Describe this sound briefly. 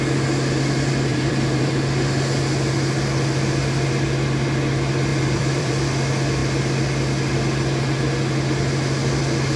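Steady hum of a running electric blower, a constant low drone over an even rush of air that does not change.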